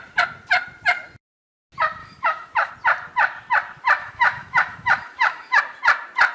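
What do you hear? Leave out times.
Turkey tom calling.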